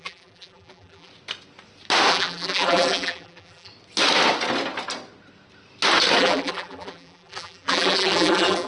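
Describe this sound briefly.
Metal space heater housing being smashed.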